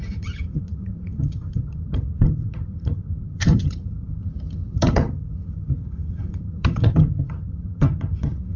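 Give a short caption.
Metal parts and hand tools clicking and knocking against the housing of a vintage Craftsman chainsaw on a wooden bench as it is taken apart.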